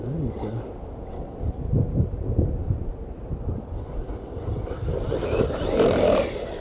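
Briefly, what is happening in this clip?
Arrma Talion V3 RC truck on 6S power running over dirt: its brushless electric motor and tires on loose dirt, with wind on the microphone. Rises and falls as it drives.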